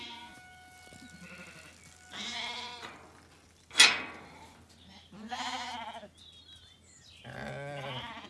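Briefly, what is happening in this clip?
Zwartbles sheep, ewes and lambs, bleating again and again.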